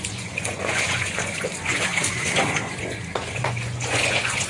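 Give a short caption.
Shallow water in a frog pen trickling and sloshing, with scattered small splashes and ticks.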